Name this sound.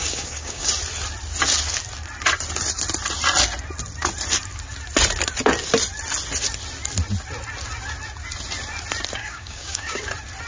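geese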